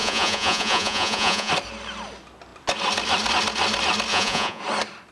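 BMW oilhead boxer twin's starter motor cranking the engine in two bursts of about two seconds each. The second starts with a sharp click about three seconds in, and each stops without the engine catching. The starter engages the newly replaced flywheel cleanly, with no clashing, grinding or screeching.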